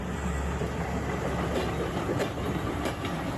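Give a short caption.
Rail maintenance draisine (motor trolley) running past on the track: a steady low engine hum with wheels clicking over the rail joints.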